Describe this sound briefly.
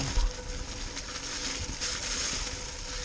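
Mountain bike tyres rolling through deep dry fallen leaves, making a continuous crunching rustle, with occasional thumps as the bike hits bumps on the trail.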